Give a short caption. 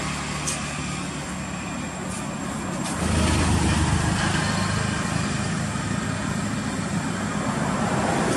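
Road traffic in the background.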